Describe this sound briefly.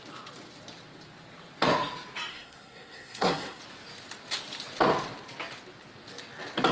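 A hand-held blade chopping into the trunk of a coconut palm.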